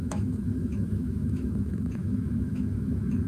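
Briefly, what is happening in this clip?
Freight train passing.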